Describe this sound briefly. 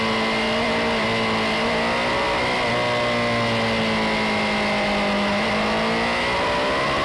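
Honda CB600F Hornet's inline-four engine running at speed, its note dipping and climbing again several times as the throttle is eased and reopened, under heavy wind rush on the bike-mounted microphone.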